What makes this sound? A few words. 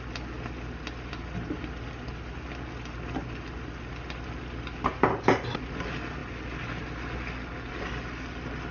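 frying food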